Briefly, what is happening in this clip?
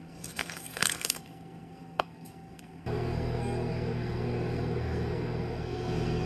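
A few light clinks and taps from a metal muffin tin being handled.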